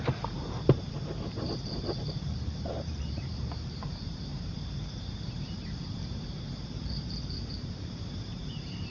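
Insects chirping steadily in a high even drone, pulsing slightly stronger twice. A couple of light clicks sound in the first second as the rifle is handled.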